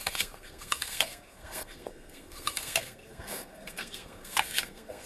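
A person chewing crunchy food close to the microphone: a string of irregular sharp crunches, some in quick pairs, spread over several seconds.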